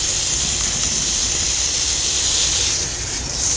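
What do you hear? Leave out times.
Water spraying from a hand-held sprayer onto a wet cat's coat to rinse out shampoo.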